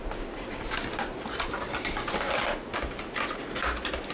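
Trading cards and a black card envelope being handled: soft rustling and sliding of card stock, with a few light clicks in the second half.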